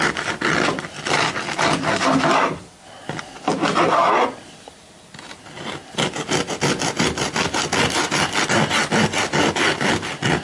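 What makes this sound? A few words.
bread knife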